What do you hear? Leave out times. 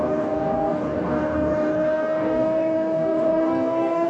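BMW M5 E60's 5.0-litre V10 heard from inside the cabin, pulling hard at highway speed. Its pitch climbs slowly through a long pull in gear.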